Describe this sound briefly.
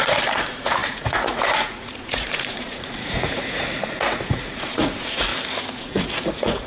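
Plastic wrapping crinkling and tearing as hands unwrap and open a sealed box of football trading cards, with scattered light clicks and scrapes from the cardboard box being handled.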